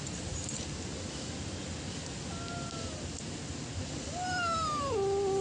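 Domestic cat meowing: a short, faint meow about two seconds in, then a longer, louder meow about four seconds in that drops in pitch partway through and is held low to its end.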